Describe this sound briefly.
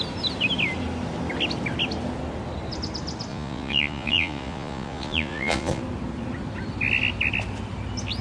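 Small birds chirping on and off over a low steady background hum.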